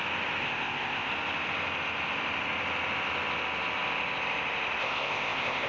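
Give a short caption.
Volvo A25F articulated dump truck's diesel engine running steadily as the truck drives up and raises its dump body.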